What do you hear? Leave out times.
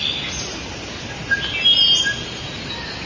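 Rainforest ambience: birds chirping and calling in scattered bursts over a steady background hiss.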